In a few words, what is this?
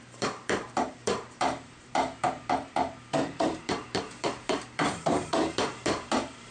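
drum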